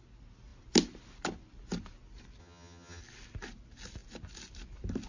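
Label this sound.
slime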